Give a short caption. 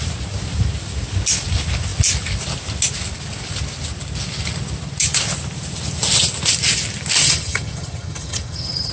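Hand pruning shears snipping the small branches of a young yellow apricot (mai vàng) tree: about a dozen sharp snips at irregular intervals, with brief rustling of leaves around some of them.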